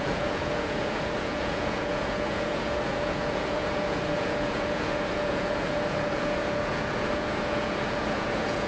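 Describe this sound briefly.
Gas-fired crucible furnace burner running with a loud, steady rush and a constant hum underneath.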